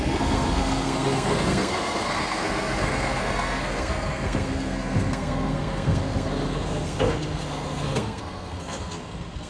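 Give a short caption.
Iveco side-loading garbage truck working a bin collection. Its engine and hydraulic arm run while a wheelie bin is lifted and emptied.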